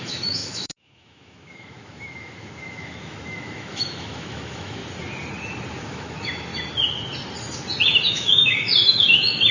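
Birds chirping and singing over a steady background hiss. The sound drops out suddenly a little over half a second in and fades back up, and the birdsong becomes loud and busy near the end, with many quick chirps in a row.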